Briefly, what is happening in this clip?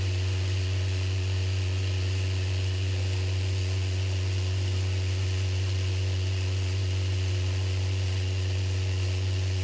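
Pneumatic pellet conveyor running at full suction, its nozzle drawing pellets from the heap: a loud, even machine hum with a steady hiss.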